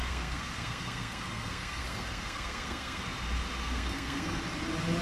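Low, uneven rumbling background noise with a faint hiss, like distant traffic.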